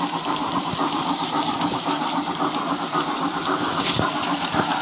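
Garden-scale model steam locomotive running past with its sound module playing steam-engine sounds, wheels on the rails, and a sharp click about four seconds in.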